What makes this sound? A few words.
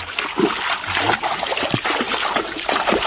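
water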